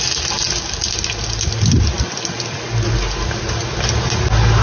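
Curry leaves, mustard seeds and cumin sizzling in hot oil in a kadai, a hiss scattered with sharp little pops that gradually dies down: the tempering (thalippu) spluttering as the leaves go in.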